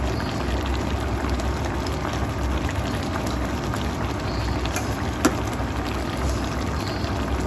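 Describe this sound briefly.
Soy-ginger chicken sauce simmering and bubbling in a stainless steel wok, stirred with a slotted metal spatula, over a steady low rumble.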